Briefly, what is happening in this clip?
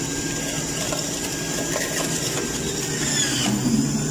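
Electric centrifugal juicer running, shredding apple pieces pushed down its feed tube. The motor hum and whine turn rough.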